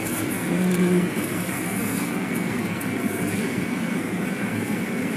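Automatic car wash heard from inside the car: cloth wash strips sweeping and rubbing across the wet windshield over the steady rumbling hiss of the wash machinery.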